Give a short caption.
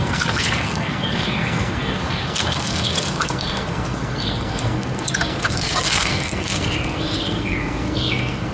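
Wild songbirds chirping and singing in short phrases.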